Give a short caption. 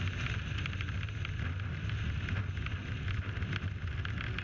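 Race truck engine running hard at racing speed, rising in pitch again and again as it accelerates, over a heavy, steady rush of wind and track noise on the onboard microphone.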